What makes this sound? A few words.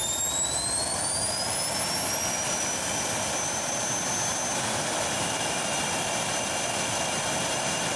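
jet engine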